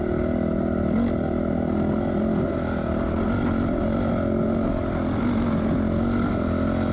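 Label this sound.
vehicle engine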